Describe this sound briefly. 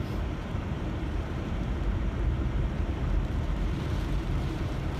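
Steady noise of a car driving in heavy rain, heard from inside the cabin: rain on the windshield and tyres on the waterlogged road over a low engine hum.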